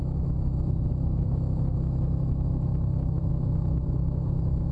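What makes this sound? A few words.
ATV engine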